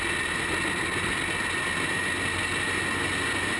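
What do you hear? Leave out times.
Racing kart engine running steadily at speed, recorded from a camera mounted on the kart itself, with a constant high whine.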